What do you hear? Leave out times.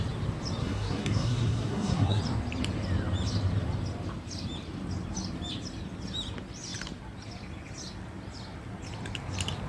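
Small birds chirping in many quick, short, high calls, over a low rumbling noise that swells and fades.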